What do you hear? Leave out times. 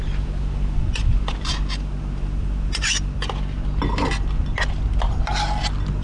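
A spoon scraping and clinking against a small metal camping pot as cooked yabbies are tipped and scraped out onto a bowl of rice.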